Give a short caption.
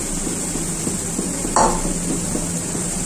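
Besan (gram-flour) phuluri fritters deep-frying in hot oil: a steady, soft crackling sizzle of bubbling oil.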